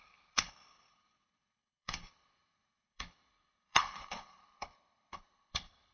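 Card 3D puzzle pieces clicking and tapping as fingers handle them and press them into their slots. There are about eight sharp, irregular clicks, with a quick cluster of them about three and a half seconds in.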